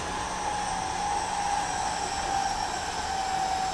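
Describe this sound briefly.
Seibu 30000 series electric train running, heard from inside the car: a steady rumble of wheels on rail.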